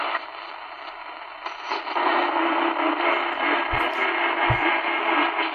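Static and hiss from the speaker of a Tecsun PL-450 portable radio as it is tuned slowly up the medium-wave band, with no muting between stations. A steady low tone comes in about two seconds in, and there are two low thumps a little before the end.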